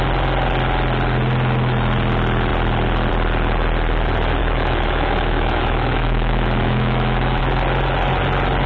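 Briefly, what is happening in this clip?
BMW R80RT's air-cooled flat-twin (boxer) engine running loud and close while riding along a road, its pitch shifting up and down several times with the throttle, under a constant rush of wind noise.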